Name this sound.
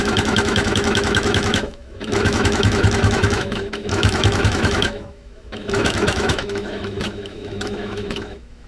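sewing machine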